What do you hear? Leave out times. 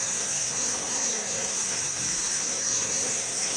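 Spindle motor of a small homemade CNC router running steadily as its engraving bit mills a plastic sheet: a steady high whine over a cutting hiss.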